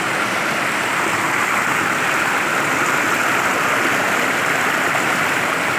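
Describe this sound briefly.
Shallow rocky stream running over stones and small cascades: a steady rush of water that does not change in level.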